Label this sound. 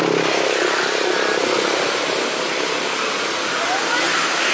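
engine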